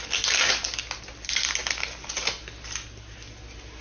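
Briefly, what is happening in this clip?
Foil wrapper of an Upper Deck hockey card pack being torn open and crinkled in the hands.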